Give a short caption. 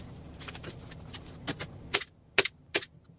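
A hand-held staple gun fires a series of sharp snapping shots, driving staples through a vinyl seat cover into the plywood seat base as the cover is tacked down.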